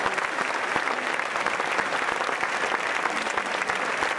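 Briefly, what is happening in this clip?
Sustained audience applause.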